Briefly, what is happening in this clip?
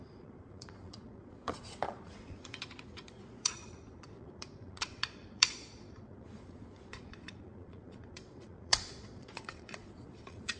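Small screwdriver prying metal push-on retaining clips off a plastic switch housing: scattered sharp clicks and scrapes of metal on plastic.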